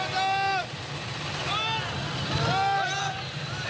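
A formation of Indian Challenger motorcycles' V-twin engines running at low speed, a steady low rumble, with a man's voice shouting several drawn-out commands over it.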